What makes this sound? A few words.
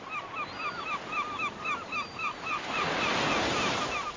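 birds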